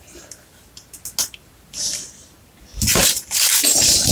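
Comic books in plastic sleeves being handled: a few faint clicks and a soft rustle, then from about three seconds in, louder crinkling and rustling of the plastic.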